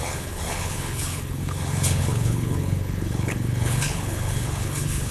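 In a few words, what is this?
grass cutter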